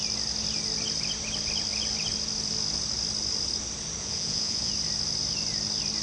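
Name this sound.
cricket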